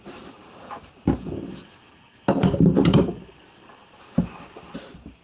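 A LionSteel M7 fixed-blade knife handled on a wooden tabletop and set into a clear plastic knife stand: a run of knocks and clatters of metal and plastic on wood, loudest in a quick cluster about halfway, with single knocks before and after.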